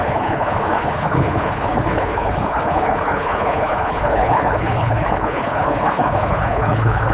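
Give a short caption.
Steady rush of river water running over a line of rocks and small rapids, with a high insect buzz above it.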